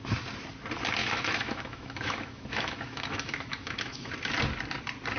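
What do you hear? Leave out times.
Plastic zip-top bag crinkling and rustling in irregular bursts as it is squeezed and emptied over a frying pan, with a few sharp clicks.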